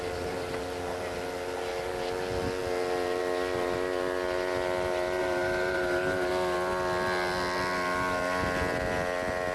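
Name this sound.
RC boat motor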